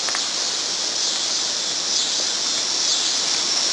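Steady high-pitched chorus of insects, a continuous shrill hiss with slight pulsing.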